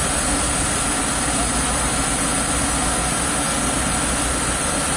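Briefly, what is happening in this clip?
Wood-Mizer LT35 hydraulic portable sawmill's engine running steadily at a constant level.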